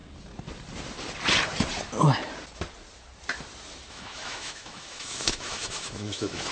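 Brief, indistinct talk near the middle and again toward the end, mixed with a few sharp knocks and clicks of handling noise.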